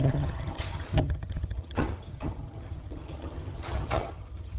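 Kitchen cupboard and refrigerator doors being handled: two heavy thumps about half a second and a second in, then a few lighter knocks and clicks.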